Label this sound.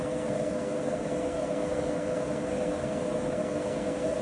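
exhaust fan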